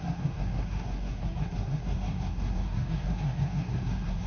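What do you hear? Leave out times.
1986 Oldsmobile Cutlass 442's V8 idling steadily with an even, low rumble.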